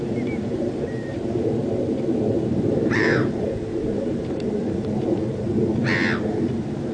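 A bird calling twice, about three seconds apart, each call short and loud, over a steady low background rumble, with a few faint small chirps near the start.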